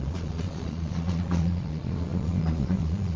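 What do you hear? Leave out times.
Miniature railway train on 12-inch gauge track heard from an open carriage: a steady low rumble of wheels on rail, with irregular sharp clicks as the wheels cross the rail joints.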